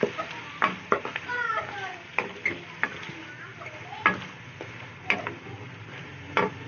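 Beef chunks frying in hot oil in a karahi, sizzling steadily, while a wooden spoon stirs them, knocking and scraping against the pan several times.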